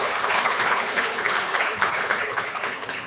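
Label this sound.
applause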